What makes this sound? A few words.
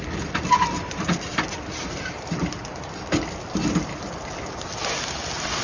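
wood fire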